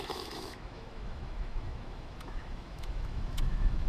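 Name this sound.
wind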